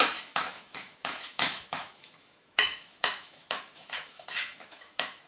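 Batter being beaten by hand in a glass bowl: a utensil scrapes and clinks against the glass in quick strokes, about two a second, with a short pause about two seconds in. The bowl stands on a folded cloth that damps the clatter.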